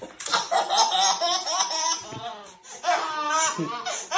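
A baby laughing in high-pitched giggles, in two long runs with a short pause just before the three-second mark.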